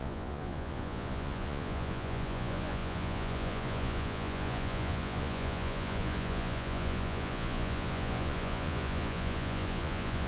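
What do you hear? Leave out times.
Steady rush of a waterfall, a flooded muddy river pouring over rock ledges.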